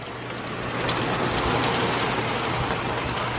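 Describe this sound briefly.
Derecho wind gusting hard with driving rain, buffeting the microphone in irregular thumps.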